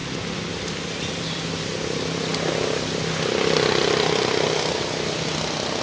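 A steady engine drone, growing louder about two and a half seconds in and easing again near the end.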